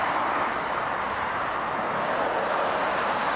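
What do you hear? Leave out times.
Motorway traffic: lorries and cars passing on a wet dual carriageway, a continuous rush of tyre and engine noise that swells as each vehicle goes by.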